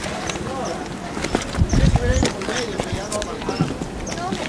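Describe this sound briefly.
Footsteps on stone paths and steps.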